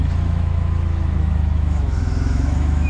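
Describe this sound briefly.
Forklift engine running steadily at a low, even speed, heard from the driver's seat.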